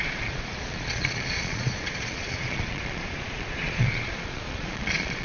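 Mountain bike rolling down a dirt trail: a faint steady hiss of tyres and rushing air, with a few sharp clicks and rattles from the bike over bumps.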